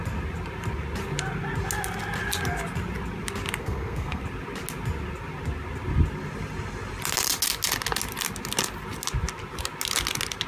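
Thin clear plastic sleeve crinkling as a stack of photocards is handled and slid out of it: faint light taps and rustles at first, then loud crinkly bursts from about six and a half seconds in.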